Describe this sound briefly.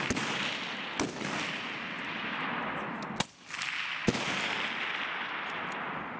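Sniper rifles firing on a range, about a dozen shots at irregular intervals, some close together.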